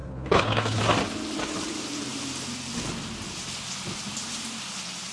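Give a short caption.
Final bars of a saxophone jazz tune.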